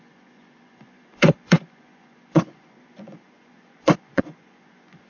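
Computer keyboard keys pressed one at a time while code is typed: about half a dozen separate clicks at uneven intervals.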